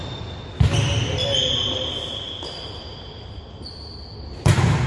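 A volleyball smacking twice, about a second in and near the end, echoing in a large gym, with short high squeaks of sneakers on the hardwood court between the hits.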